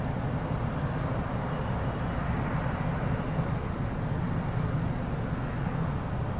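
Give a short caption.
Steady rumble of a freight train's last cars, a tank car and autoracks, rolling away on the rails.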